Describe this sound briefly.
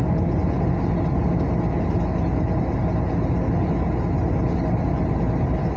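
Steady engine and road noise of a vehicle driving along a highway: a constant low drone with no change in pace.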